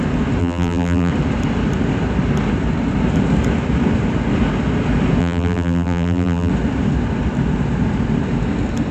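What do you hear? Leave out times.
Steady cabin noise of a Ford Explorer cruising along a road: engine hum and tyre and wind noise, deep and even throughout.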